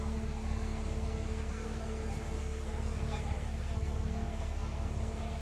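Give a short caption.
Bus engine and road noise heard from inside the passenger cabin: a steady low rumble with a constant hum.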